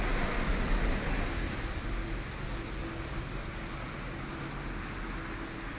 Shimen, New Taipei City - The sound of wind turbines fan